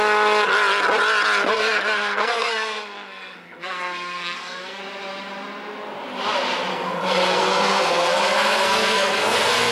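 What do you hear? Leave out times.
Race car engine at full throttle on a hill climb, revving up through the gears and dropping back between bends, its pitch climbing and falling with each shift.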